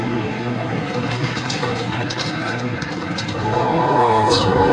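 Train on street-running track rumbling with a few light clicks, then its horn sounds a steady multi-tone chord from about two-thirds of the way through, getting louder.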